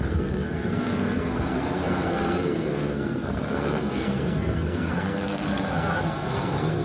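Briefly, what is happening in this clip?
Motocross dirt bike engines racing on a dirt track, revving up and down in pitch as the riders accelerate and back off.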